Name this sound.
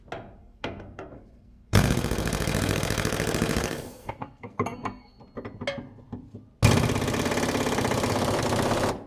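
impact wrench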